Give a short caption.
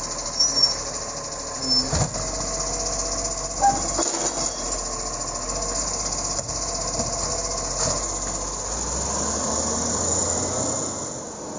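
Iveco side-loader garbage truck driving past.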